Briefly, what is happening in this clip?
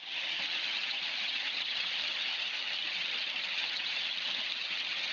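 A shallow rocky creek running steadily over stones and small cascades, an even hiss of flowing water.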